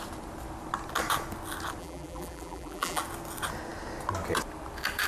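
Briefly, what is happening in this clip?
Awl poking holes through a paper template into cardboard: about ten faint, short pops, irregularly spaced, as the point punches through at each mark.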